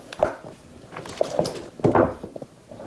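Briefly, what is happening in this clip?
Handling noise from a camera being moved about and repositioned.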